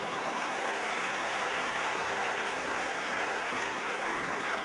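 Audience applauding, the clapping swelling up at the start and then holding steady.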